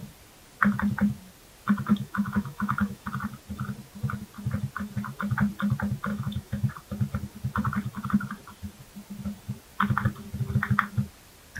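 Typing on a tape-modded Glorious GMMK Pro mechanical keyboard with Alpaca Silent switches and MT3 keycaps: a quiet, fast run of keystrokes, each a low thud with a light click on top, broken by short pauses between flurries.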